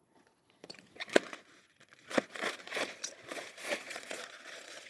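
A knife cutting through a large, dense head of Bellicose cabbage, the leaves cracking and crunching. A couple of sharp cracks come about a second in, then a run of crunching strokes from about two seconds in.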